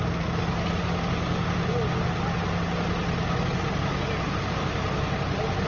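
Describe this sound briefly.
Diesel tractor engines, a Swaraj 855 FE among them, idling steadily side by side while the hitched tractors stand still, with indistinct crowd voices behind.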